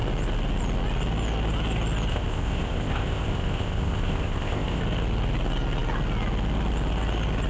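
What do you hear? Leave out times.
Boat engine running with a steady low drone under a loud rush of wind and water.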